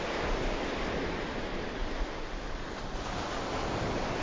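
Ocean surf breaking and washing up the beach, a steady rush that swells and eases, with wind rumbling on the microphone.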